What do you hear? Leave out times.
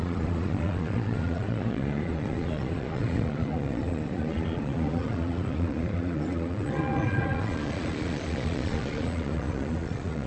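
Busy exhibition-hall ambience: a steady din of crowd chatter over a low machinery hum.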